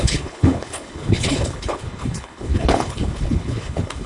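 Cardboard toy boxes and plastic packaging handled on a table: a few irregular knocks and rustles, with one sharper knock about two-thirds of a second in.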